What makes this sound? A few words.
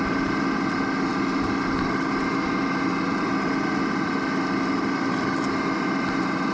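RC truck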